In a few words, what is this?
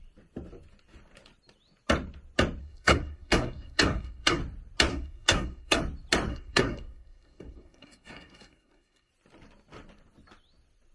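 wood striking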